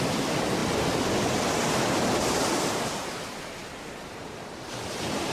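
Sea surf washing onto a rocky shore: the rush swells to a peak about two and a half seconds in, eases off, then builds again near the end as the next wave comes in.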